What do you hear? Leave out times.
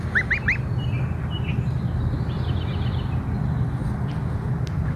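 Goslings peeping.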